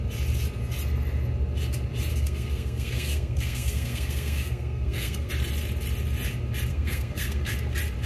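Double-edge safety razor scraping through lathered stubble on the neck. A few longer strokes are followed, from about halfway, by rapid short strokes at two or three a second.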